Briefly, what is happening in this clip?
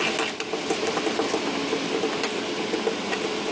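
Irregular clicks and scraping of a small metal hand tool worked over wet fiberglass tabbing on plywood, over a steady background hum.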